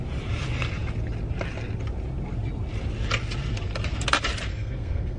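A car running, heard from inside the cabin as a steady low rumble, with a couple of short clicks midway.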